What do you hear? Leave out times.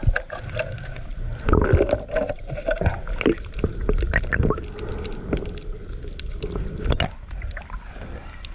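Underwater sound during a dive: water gurgling and sloshing, broken by many irregular clicks and knocks.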